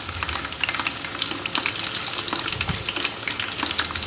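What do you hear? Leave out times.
Strips of sun-dried chicken and pork jerky deep-frying in hot oil in an electric pot: a steady sizzle full of fine crackling.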